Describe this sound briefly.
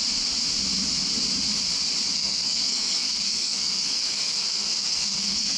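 Steady outdoor background: an even high-pitched hiss with a faint low rumble, as of light wind on the microphone.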